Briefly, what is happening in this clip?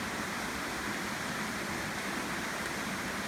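Tropical rainstorm: rain falling steadily on rainforest palm fronds and foliage, an even hiss that holds the same strength throughout.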